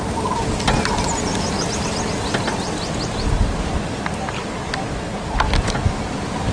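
Outdoor natural background with a rapid, high trill of short repeated notes from about one to three seconds in, and a few sharp clicks, the loudest about five seconds in.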